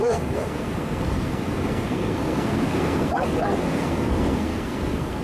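A dog barking, two short barks near the start and two more a little past halfway, over a steady low rumble of wind.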